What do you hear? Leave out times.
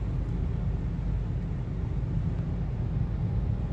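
Cabin noise of a 2014 Mercedes C180 (W204 facelift) under hard acceleration at high speed.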